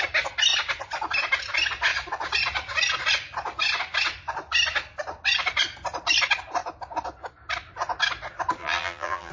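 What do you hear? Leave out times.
Male chukar partridge calling: a fast, continuous run of short clucking notes.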